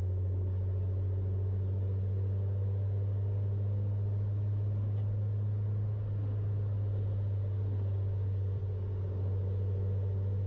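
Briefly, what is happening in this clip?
Honda Civic EK coupe cruising, heard from inside the cabin: a steady low engine and road drone.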